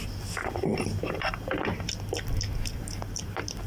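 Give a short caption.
Irregular soft clicks and wet smacks of pretend chewing, made to voice a toy pet figure eating from a toy bowl.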